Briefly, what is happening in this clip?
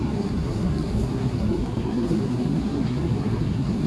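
Steady low rumble and hum inside the cabin of an Airbus A380-800 as it taxis, its engines at low power.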